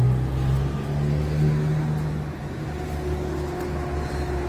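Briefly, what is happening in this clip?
A vehicle engine running.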